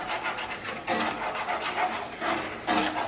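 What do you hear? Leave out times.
A spoon stirring and scraping a sauce simmering in a cast-iron skillet, in repeated noisy strokes.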